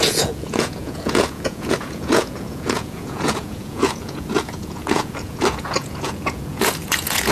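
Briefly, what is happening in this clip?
Close-miked bites and chewing of crispy pata, the deep-fried pork leg's crackling skin crunching in dense sharp cracks.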